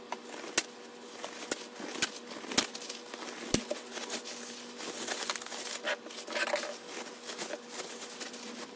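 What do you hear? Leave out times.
Kitchen knife cutting raw beef on a wooden cutting board.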